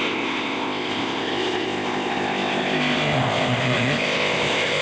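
Scania 143M pulling truck's V8 diesel engine running hard under full load as it drags a weight-transfer sled; its pitch falls slowly over a couple of seconds and then holds as the growing sled weight pulls the engine down.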